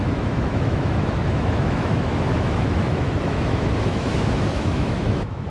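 Big surf breaking: a continuous wash of wave noise with heavy low rumble and wind on the microphone. The hiss of the breaking water grows brighter about four seconds in, then drops abruptly near the end.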